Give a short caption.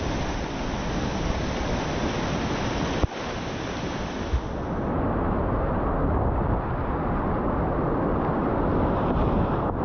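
Rushing whitewater of a steep creek, a loud steady noise of rapids mixed with wind buffeting the microphone.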